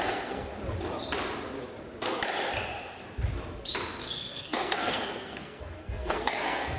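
Squash rally: the ball cracks sharply off racquets and court walls about once a second, echoing in the enclosed court, with short high squeaks from players' shoes on the wooden floor.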